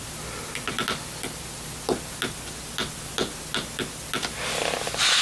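About a dozen light, sharp taps of long fingernails on paper, roughly three a second and unevenly spaced, followed near the end by a soft rustle of paper.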